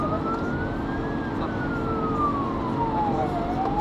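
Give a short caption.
Fire engine siren heard from inside the cab.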